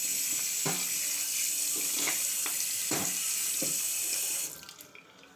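Bathroom sink tap turned on and running steadily, then shut off just before four and a half seconds in, while teeth are rinsed after brushing. A few short sharp sounds stand out over the running water.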